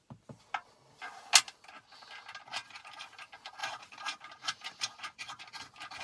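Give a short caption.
A few light knocks.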